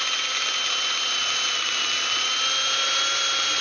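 Power drill running steadily with an eighth-inch bit, drilling out a rivet that holds a metal VIN plate; a steady motor whine.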